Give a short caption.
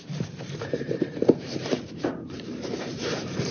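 A cotton dust bag being unfolded and handled: cloth rustling with scattered soft knocks and scrapes as the wallet inside is uncovered.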